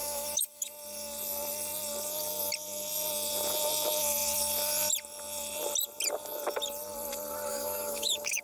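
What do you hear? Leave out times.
Fiat 480 tractor working a field, its sound fast-forwarded so that it comes out as a high, wavering, squeaky whine. Several sharp clicks cut through it.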